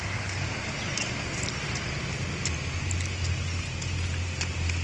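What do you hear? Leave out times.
Outdoor ambience.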